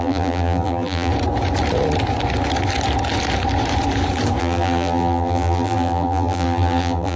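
Butcher paper and aluminium foil crinkling and rustling in short crackles as hands fold and press them around a brisket, over a steady mechanical hum.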